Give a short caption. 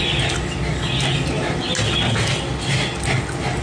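Close-up eating sounds: chewing with irregular wet smacks and sharp little clicks of the mouth, while fingers pull apart chicken in a thick gravy on a plate.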